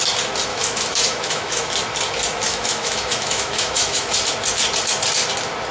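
Food sizzling in hot oil in a pan, with a dense, irregular crackle of pops that eases off near the end.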